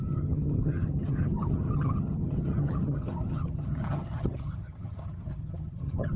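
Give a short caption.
Scattered short, high animal calls and chirps over a loud, steady low rumble.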